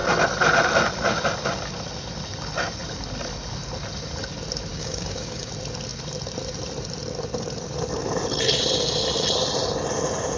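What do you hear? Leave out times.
Bosch Tassimo pod coffee machine brewing.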